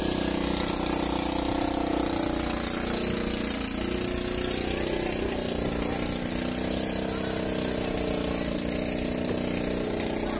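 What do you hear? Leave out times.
A heavy engine idling steadily with a fast, even pulse.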